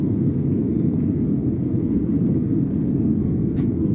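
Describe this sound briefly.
Jet airliner cabin noise in flight: a steady, low rumble of engines and airflow heard at a window seat.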